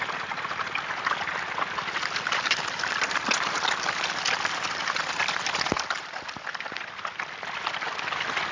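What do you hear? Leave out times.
A dense crowd of hybrid magur catfish thrashing and splashing in shallow water as they feed on pellets: a continuous patter of many small splashes and wet slaps.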